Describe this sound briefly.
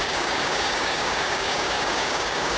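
Dv15 diesel locomotive standing with its engine running: a loud, steady noise that does not change.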